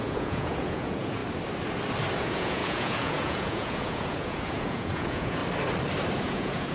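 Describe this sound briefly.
Ocean surf.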